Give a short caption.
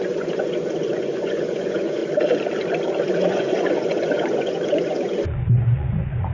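Underwater sound of a swimming pool as picked up by the camera's microphone.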